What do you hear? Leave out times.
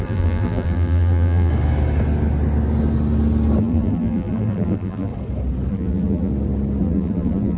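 Outboard motor pushing a small boat along at a steady pace.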